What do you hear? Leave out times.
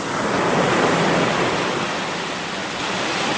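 Sea waves washing ashore in slow swells, with wind on the microphone.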